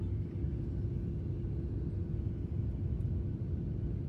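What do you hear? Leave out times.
Jet airliner cabin noise at a window seat during the descent to land: a steady, loud rumble of engines and rushing air with a constant low hum running through it.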